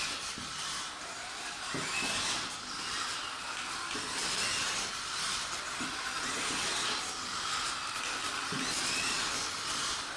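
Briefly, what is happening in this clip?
Electric motors of a walking two-legged robot whirring, a high drill-like whine that swells and fades again and again.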